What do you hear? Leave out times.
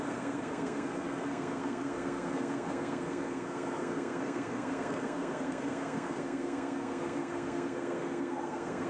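Nagoya Municipal Subway 3000-series electric train running at a steady speed, heard from inside the front of the car: an even running noise with a steady two-note hum.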